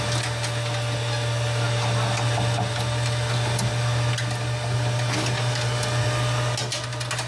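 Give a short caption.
Steady low electrical hum of a running power inverter with a faint higher whine, overlaid by scattered clicks and rubbing from hands handling the camera and voltmeter.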